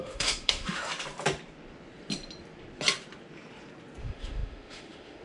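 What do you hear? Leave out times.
Dishes and utensils clinking and knocking, a dozen or so irregular strikes with a few duller thuds among them.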